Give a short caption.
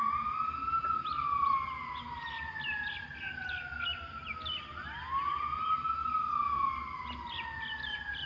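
A siren wailing in long cycles: the pitch climbs quickly.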